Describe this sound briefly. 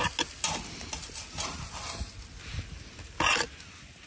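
Sucuk sausages sizzling in a pan, with scattered sharp clicks throughout.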